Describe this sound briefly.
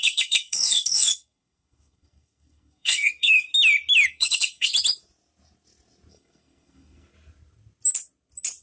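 Orange-headed thrush (anis merah) singing.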